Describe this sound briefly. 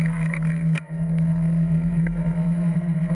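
Steady loud riding noise of a mountain bike picked up by a camera mounted on its seatpost.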